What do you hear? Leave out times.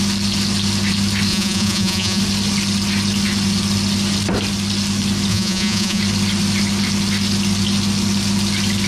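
Burger patty sizzling in a frying pan, a steady hiss with small crackles, over a steady low hum.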